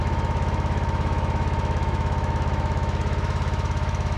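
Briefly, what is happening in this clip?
Kohler Courage 26 engine of a Craftsman garden tractor running steadily, with a constant high whine over the engine note.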